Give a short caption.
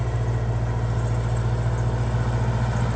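Massey Ferguson farm tractor's diesel engine running steadily under load while pulling a disc harrow down a slope, growing slowly louder as it approaches.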